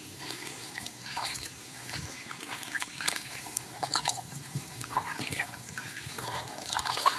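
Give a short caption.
Double-bladed kayak paddles dipping and pulling through calm river water from a tandem kayak: soft, uneven splashes and drips, with a few sharper splashes here and there.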